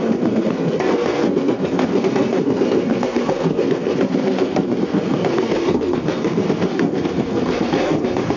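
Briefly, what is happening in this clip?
Bloco afro street drum corps playing together: large surdo-style bass drums and other drums beaten with sticks in a dense, unbroken rhythm. It is loud and close, heard from among the drummers.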